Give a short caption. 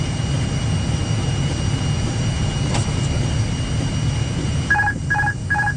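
Steady low noise of airflow and engines in an aircraft cockpit on approach.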